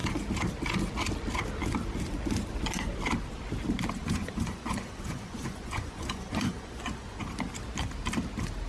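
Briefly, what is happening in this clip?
Screwdriver work on a small metal mixer motor housing: irregular clicks and scrapes as the blade turns small screws out.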